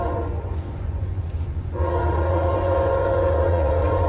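Locomotive air horn sounding a multi-note chord: one blast cuts off just after the start, and a second, longer blast begins about two seconds in and holds. A steady low rumble runs underneath.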